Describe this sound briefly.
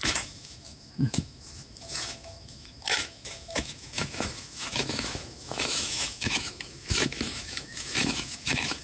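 Crackling, rustling and tearing of dry bamboo litter and shoot sheaths, with a few sharp snaps, as young bamboo shoots are found and broken off by hand.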